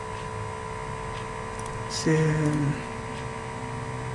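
Steady electrical mains hum and hiss in the recording, with a short held vocal 'uh' about one and a half seconds in and a few faint clicks near the end.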